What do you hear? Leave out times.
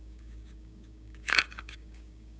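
Hands squishing and folding a large batch of slime topped with sequins and glitter.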